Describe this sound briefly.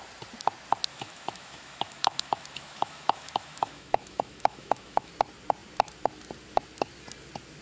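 Wooden pestle pounding red chillies in a wooden mortar.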